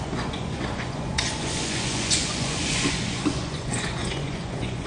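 Close-up eating sounds: soft, wet bites and chewing of a dumpling, with a breathy hiss starting about one and a half seconds in and lasting about two seconds.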